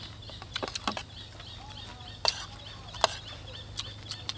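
A few sharp clicks of metal spoons on plates as people eat, against a rapid, repeating chirping in the background.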